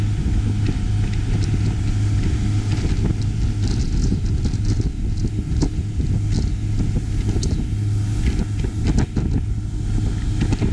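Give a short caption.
Motorboat engine running steadily at speed, a constant low drone, mixed with the rush of wind and water from the wake.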